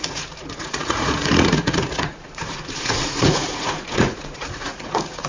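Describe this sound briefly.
A large cardboard shipping box being opened by hand: packing straps cut and pulled away, with cardboard rustling and scraping. Sharp clicks and knocks come throughout.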